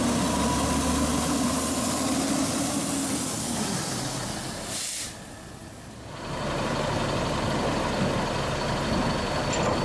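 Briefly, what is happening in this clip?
Peterbilt 310 garbage truck's diesel engine idling.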